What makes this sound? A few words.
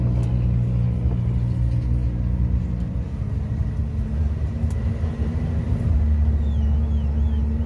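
vehicle engine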